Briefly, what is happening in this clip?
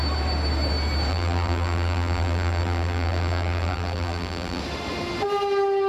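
Sulzer diesel engine of a CFR class 060-DA (LDE2100) locomotive running as it draws its train in, a steady low drone.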